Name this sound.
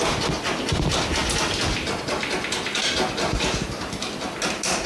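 glue rubbing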